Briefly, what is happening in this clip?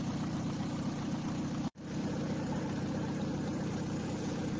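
Isuzu 4JB1 four-cylinder diesel engine running steadily on a bench test stand.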